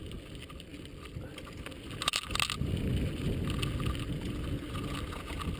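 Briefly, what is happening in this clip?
Mountain bike rolling along a dirt singletrack: tyre noise on the trail, with frequent rattles and knocks from the bike as it goes over bumps.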